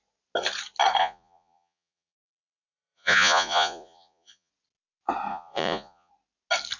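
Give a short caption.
A serving utensil scraping and clinking against ceramic plates as potato salad is scooped and set down, in about five short bursts with silence between.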